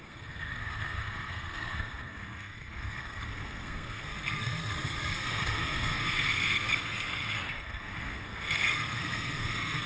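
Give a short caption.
Wind rushing over the microphone of a camera carried by a skier on the way down.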